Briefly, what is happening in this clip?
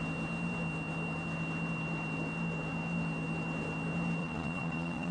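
Outboard motor of a small boat running slowly, a steady low hum with a thin steady high whine over it.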